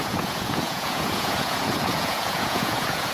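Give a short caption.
Water rushing and churning out through the open gates of the Polavaram dam spillway.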